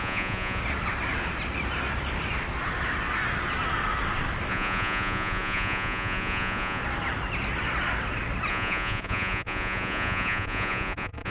bridsound crows chatting-screaming+citysound 001
crows screming and chatting + city sound in the background
atmosphere, crows, background-sound, field-recording, soundscape, ambient, outdoor, atmos, ambience, city, atmo, chatting, birds, ambiance, screaming